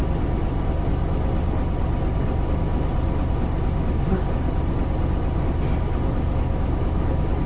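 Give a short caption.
Hankyu city bus's diesel engine running at a steady low hum.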